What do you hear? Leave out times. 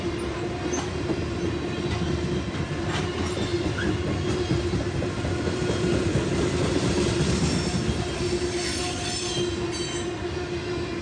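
Empty CSX coal cars rolling past on steel wheels: a continuous rumble and rattle with a steady whining tone from the wheels on the rails.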